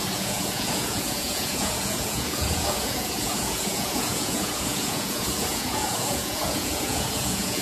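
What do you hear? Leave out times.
Steady rush of cooling water running through hoses into the trough of a copper-rod continuous casting line, over a constant machinery hum.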